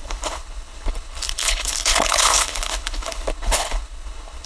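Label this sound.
card pack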